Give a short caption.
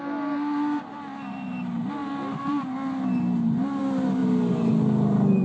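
Rally car engines driven hard, one car after another.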